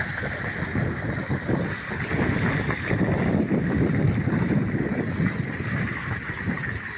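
Water gushing from a solar pump's discharge pipe and splashing into a concrete tank: a loud, steady rushing.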